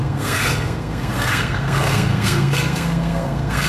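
A tool scraping across the rendered concrete underside of a staircase in a series of separate rasping strokes, over a steady low hum.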